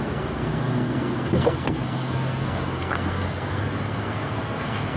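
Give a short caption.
Steady outdoor road-traffic noise, with vehicles passing and fading.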